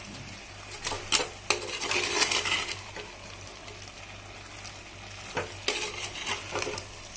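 A steel spoon stirring and scraping chunks of chicken around a clay pot, with the food sizzling softly underneath. The scraping comes in bunches about a second in and again near the end, with a quieter pause in the middle.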